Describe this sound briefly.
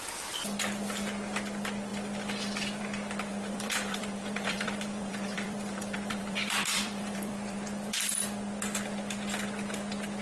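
Eclectus parrot prying keycaps off a computer keyboard with its beak.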